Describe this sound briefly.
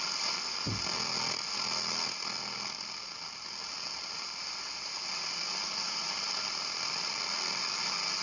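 Braun SK25 tube radio on the AM band giving a steady hiss and static from its loudspeaker.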